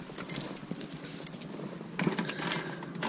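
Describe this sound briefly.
Car keys jangling, with a scattered run of light metallic clinks and clicks.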